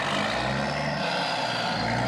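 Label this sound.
truck engine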